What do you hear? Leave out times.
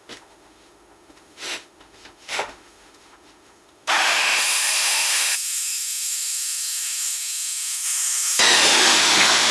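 Handheld circular saw ripping through a thick rough board in separate passes, the blade's whine sloping down as it winds down after a cut.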